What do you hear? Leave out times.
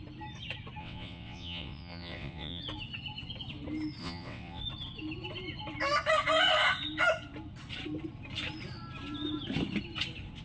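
A rooster crowing.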